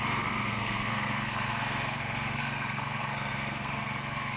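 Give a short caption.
Small engine of a walk-behind single-wheel plough running steadily as it tills the soil.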